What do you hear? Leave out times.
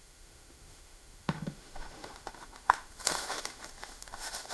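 Clear plastic shrink wrap being peeled and crumpled off a cardboard trading-card box.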